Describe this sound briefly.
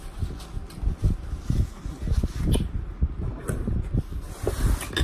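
Close-miked chewing of food.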